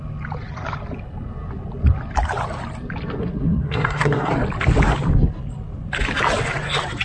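A hooked snook splashing and thrashing at the water's surface as it is landed: five irregular bursts of splashing over a steady low rumble of water against the hull.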